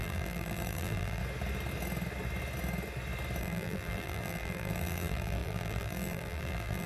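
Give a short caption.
Electric hand mixer switched on and running steadily at speed with a high motor whine, its beaters whisking egg yolks into stiffly beaten egg whites and sugar.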